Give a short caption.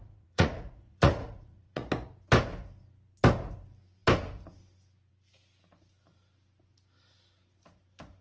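Meat cleaver chopping raw chicken breast on a wooden chopping block.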